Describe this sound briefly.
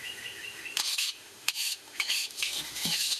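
Metal spoons clinking and scraping against a steel serving tray as food is dished out.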